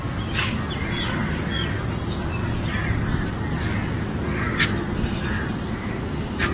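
Crows cawing a few times over a steady low rumble, with a few sharp clicks.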